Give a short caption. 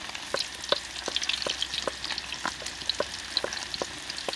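Battered pork pieces deep-frying in hot oil in a wok.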